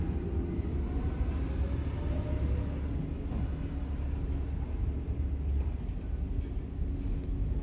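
Blue Bird CNG school bus driving slowly past at close range and pulling away, its engine a steady low rumble that eases a little as it goes.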